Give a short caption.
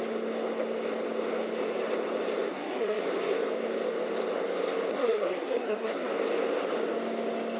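Leach 2R-II rear-loader garbage truck running steadily, with a held hydraulic whine while a waste cart is winched up and tipped into the hopper.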